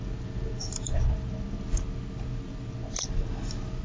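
Computer mouse clicks: a few faint clicks about a second in and at two seconds, then one sharp, louder click a little past three seconds.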